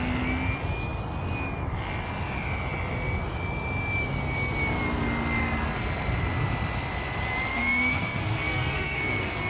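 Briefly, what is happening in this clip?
Radio-controlled model airplane's motor and propeller whining steadily.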